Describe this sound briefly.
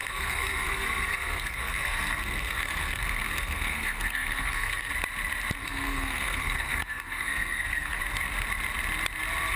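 Dwarf race car's motorcycle-derived engine heard from on board, running hard under racing load.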